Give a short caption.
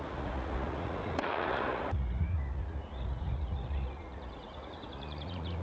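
A steady low engine drone.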